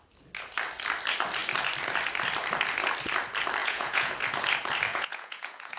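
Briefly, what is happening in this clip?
Audience applause.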